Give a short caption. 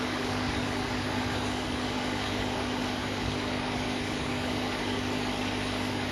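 Aquarium air pump running with a steady hum and hiss, feeding the tank's bubble curtain.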